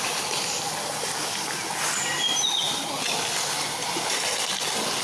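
Outdoor forest ambience: a steady high hiss with scattered small clicks and rustles, and a few brief, high chirps about halfway through.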